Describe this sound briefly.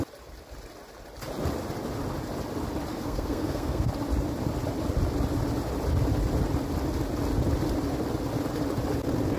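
Muddy water pouring steadily out of a corrugated roadside culvert pipe into a pool, the culvert flowing again after a beaver blockage inside it was partly cleared.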